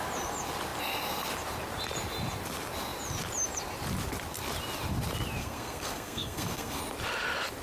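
Footsteps scuffing and crunching over mulch-covered ground while walking, with birds chirping briefly now and then.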